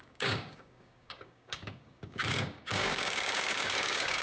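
Milwaukee Fuel cordless impact wrench running for about two seconds in a rapid, steady hammering. It starts a little under three seconds in and stops at the end. Before it come a few sharp knocks and clinks from handling the tool and socket.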